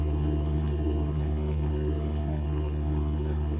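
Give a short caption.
Mini excavator's diesel engine running steadily, its note shifting slightly a few times.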